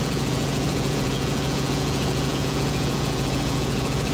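Helicopter in flight heard from inside the cabin: a loud, steady drone of the engine and rotor, with a strong low hum that holds throughout.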